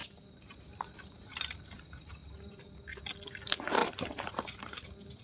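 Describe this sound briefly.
Dry twigs and sticks rustling and crunching irregularly as they are handled and laid for a campfire.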